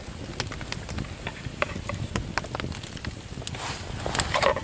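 Campfire crackling: irregular sharp pops and snaps, with a denser burst of crackle and rustle about four seconds in.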